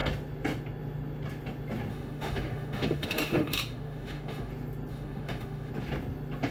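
A few light knocks and clicks of a plate and cutlery being handled on a kitchen counter, over a steady low hum.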